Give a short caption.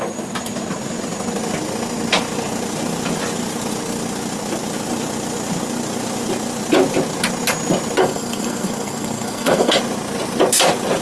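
Scattered clicks and knocks of a Nortel Norstar key system's trunk card being pulled from its slot and a new card pushed in, with the power cord unplugged.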